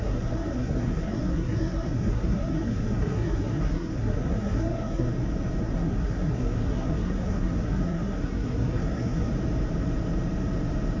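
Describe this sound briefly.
Helicopter in steady cruising flight, heard on board: a loud, unchanging drone of rotor and engine noise with a steady whine on top.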